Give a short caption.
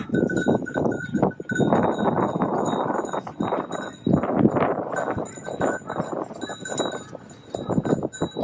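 Side-by-side utility vehicle driving across a rough grassy field: its engine and rattling body are loud throughout, with a steady thin high whine over them.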